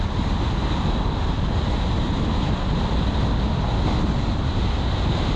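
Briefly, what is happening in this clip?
A car driving at steady speed: a constant rush of tyre and wind noise, heaviest in the low end.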